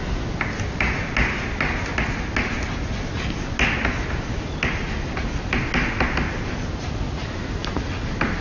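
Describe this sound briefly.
Chalk writing on a chalkboard: a run of irregular short taps and brief scratchy strokes as words are written by hand.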